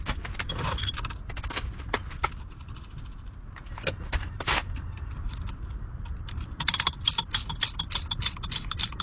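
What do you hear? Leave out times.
Metal hand tools and strut parts clicking and clinking while a coilover strut is worked on, with two runs of rapid, even clicking and a few louder single clicks between them.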